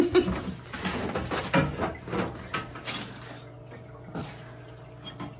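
Handling noise as the hoses are pulled out from behind a portable dishwasher: three quick knocks just after the start, then rustling and scraping, over a steady low hum.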